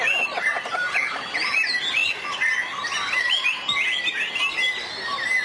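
Many white-rumped shamas singing at once, a dense tangle of overlapping whistles, quick trills and harsh chattering phrases, the busy sound of a songbird contest.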